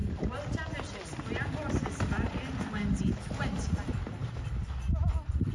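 Hoofbeats of a cross-country event horse galloping out of a water jump onto turf, as dull irregular thuds that are loudest about four and a half seconds in as it passes close. A distant voice talks underneath.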